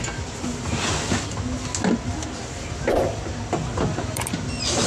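Knocks and scrapes of hands working at a CRT television's plastic back cover, with two louder knocks about a second apart near the middle.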